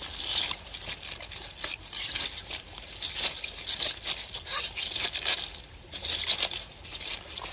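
Leaves and grass rustling and plant stems tearing as vegetation is pulled by hand, an irregular run of crackles and rustles.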